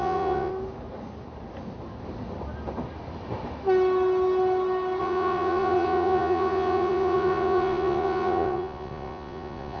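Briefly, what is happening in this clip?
WAP-4 electric locomotive's horn sounding from ahead of the train.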